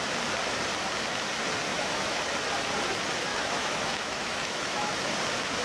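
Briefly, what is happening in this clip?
White-water river rapids rushing over rocks, a steady, even noise of fast-flowing water.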